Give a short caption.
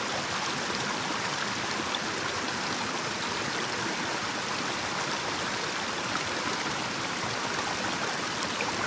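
Small shallow stream running over a little cascade: a steady rush of flowing water.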